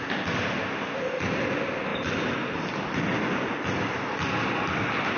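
A basketball bouncing on a gym's wooden floor: several thuds at uneven intervals over a steady background noise.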